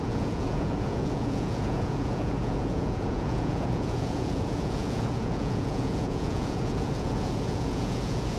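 Steady in-cab noise of a semi-truck cruising at highway speed: engine drone mixed with tyre noise on wet pavement.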